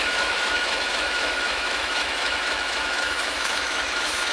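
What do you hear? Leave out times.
SM48 (TEM2) diesel-electric shunting locomotive running under load as it hauls a train of open freight wagons at low speed, the engine's rumble topped by a steady high whine. The sound slowly fades.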